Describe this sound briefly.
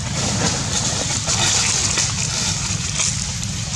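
Outdoor ambience: a steady low rumble and hiss with scattered light clicks and rustles.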